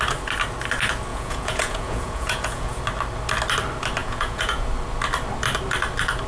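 Typing on a computer keyboard: quick runs of keystroke clicks with short pauses between them.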